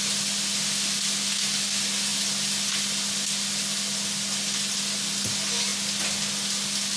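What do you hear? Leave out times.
A pan of water heating on a gas burner, giving a steady hiss over a low, even hum, with a few faint clicks.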